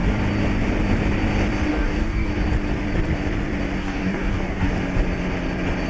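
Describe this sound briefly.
Bus engine running steadily under way, heard from inside the cab along with low road rumble.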